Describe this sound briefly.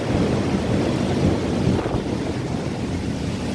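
Thunderstorm.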